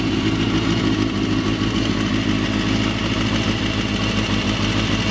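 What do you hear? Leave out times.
2003 Kawasaki ZX-6R's inline-four engine running steadily at idle through an aftermarket exhaust.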